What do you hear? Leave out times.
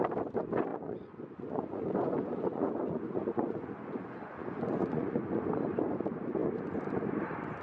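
Twin CFM56 jet engines of a Boeing 737-700 BBJ running at high power as it rolls down the runway: a loud, steady rush of jet noise.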